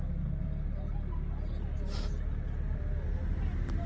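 A steady low hum, with faint voices in the background and a short hiss about two seconds in.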